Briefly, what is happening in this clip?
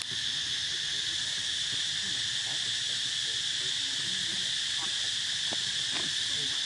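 Steady, unbroken high-pitched drone of an insect chorus.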